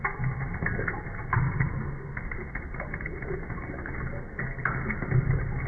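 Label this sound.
running tap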